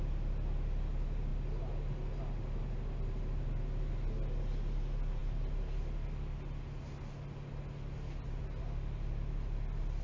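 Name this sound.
bus engine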